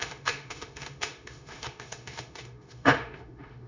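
A tarot deck being shuffled by hand: a quick, irregular run of crisp card snaps and flicks, several a second, with one much louder knock about three seconds in.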